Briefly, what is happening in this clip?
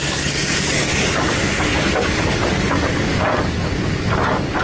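Rotary snowplow train's engine running steadily.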